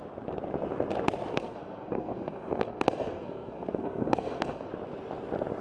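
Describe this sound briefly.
Many fireworks going off at once: a dense run of sharp bangs over a steady din of more distant bursts.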